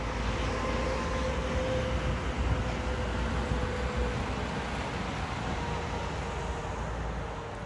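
Steady road-traffic noise from a multi-lane highway: a wash of tyres and engines with a faint held whine through it, easing a little near the end.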